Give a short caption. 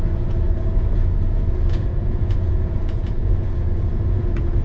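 Bus running, with a deep steady engine rumble and scattered rattles and clicks.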